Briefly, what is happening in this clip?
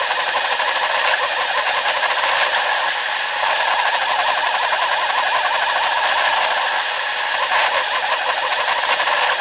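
SeeMeCNC Orion delta 3D printer running a print, its sound sped up tenfold along with the picture.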